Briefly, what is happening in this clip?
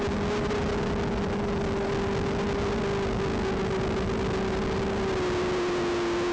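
FPV racing multirotor's electric motors and propellers, heard through its onboard action camera: a steady high whine over a rushing hiss.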